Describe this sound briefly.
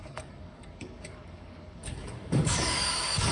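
Semi-automatic ultrasonic tube sealing machine running through sealing cycles.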